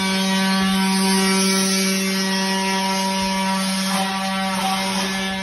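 Steady electrical hum at one low pitch with overtones, starting suddenly and holding level.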